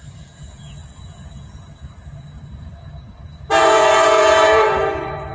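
CSX freight locomotive's air horn sounding one blast of several notes at once, starting suddenly about three and a half seconds in and fading away over the next two seconds, over a low steady rumble.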